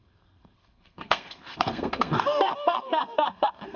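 A white plastic patio chair cracking and collapsing under a seated person, with a sharp crack and clatter about a second in, followed by loud laughter.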